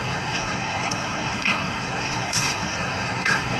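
Crispy fried-chicken coating crunching close to a headset microphone as it is pulled apart and eaten: three short sharp crackles about a second apart over a steady hiss.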